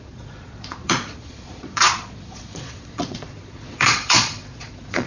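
Plastic baby powder bottles being squeezed, letting out several short, sharp puffs of air and powder at uneven intervals.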